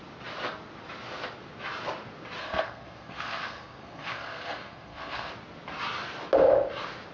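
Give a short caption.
A hairbrush drawn through set curls while brushing out a pin-curl set.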